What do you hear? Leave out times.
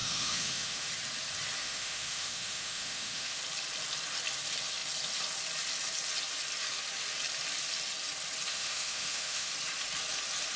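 Spice-rubbed chicken breasts sizzling in hot olive oil in a frying pan. The sizzle starts suddenly as the first breast goes in.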